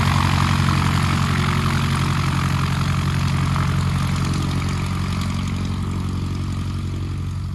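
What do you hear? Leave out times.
Light aircraft's propeller engine starting, heard from inside the cockpit.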